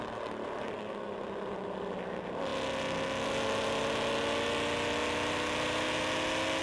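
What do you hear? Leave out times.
Ford 351 Windsor V8 in a BMW E34 race car, heard from inside the cabin on a fast lap.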